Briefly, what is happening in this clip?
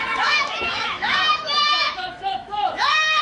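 Several high-pitched women's voices yelling and shouting over one another during a women's pro wrestling bout.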